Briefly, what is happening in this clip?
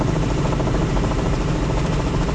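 Helicopter in flight: a steady, loud drone of rotor and engine, with a thin steady whine above it.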